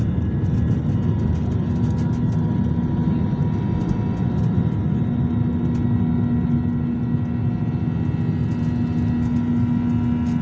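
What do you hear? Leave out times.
An airliner's jet engines at takeoff power, heard from inside the cabin: a loud, steady rush with a droning hum.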